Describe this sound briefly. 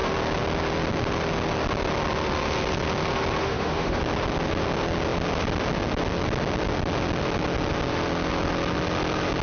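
Go-kart engine heard from onboard, running hard under race conditions.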